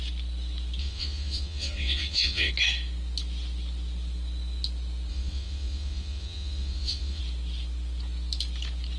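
Sparse, irregular computer mouse clicks, about ten of them, over a steady low hum. A brief vocal sound comes about two seconds in.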